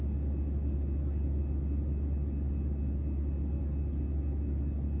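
Airbus A320 cabin noise in flight after take-off: the jet engines and rushing air heard from inside, a loud, steady low rumble.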